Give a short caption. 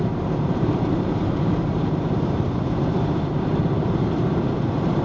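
Steady rumble of a car driving at highway speed, heard from inside the cabin: tyre and engine noise running evenly, with no separate events.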